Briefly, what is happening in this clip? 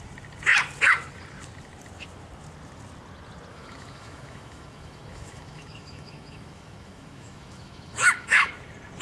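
Small black-and-tan dog play-barking at its ball: four bursts of two to four sharp barks each, spread across the stretch.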